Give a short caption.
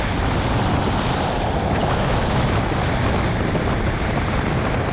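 Car driving along a road: a steady rush of wind buffeting the microphone over a low road and tyre rumble.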